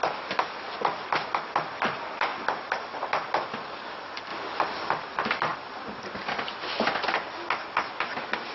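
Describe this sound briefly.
Chalk tapping and scratching on a blackboard as equations are written: quick irregular runs of sharp ticks, with brief pauses between runs.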